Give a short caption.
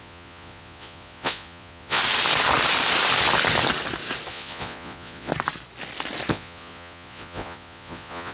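Footsteps and scattered knocks as sandstone rocks are gathered and carried by hand.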